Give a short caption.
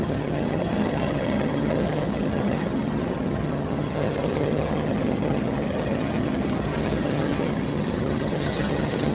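Freight cars of a long train rolling past at close range: a loud, steady noise of steel wheels on the rails, with scattered clacks.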